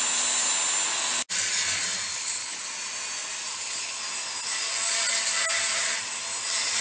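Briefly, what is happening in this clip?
Die grinder running at high speed with a steady high whine and a grinding hiss as it cuts into a BSA Bantam cylinder barrel, taking the lips out of the transfer and exhaust port edges.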